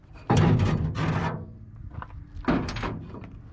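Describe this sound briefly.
Metal clanking against the steel frame of a truck flatbed: about five sharp clanks with a ringing ring-out.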